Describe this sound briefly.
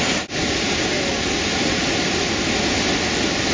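Steady, loud rush of a large waterfall, white water from a glacial river pouring over rock.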